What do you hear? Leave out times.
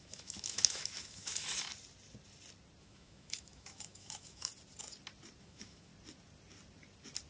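Crunching and chewing of thin crunchy snack sticks, mixed with the crinkle of a plastic snack wrapper.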